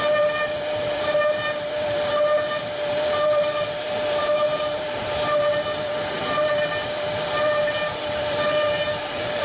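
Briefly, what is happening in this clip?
CNC router spindle running with a steady high whine while its bit carves grooves into a wooden panel.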